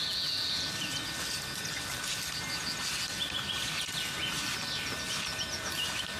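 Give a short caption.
Birds singing in open country.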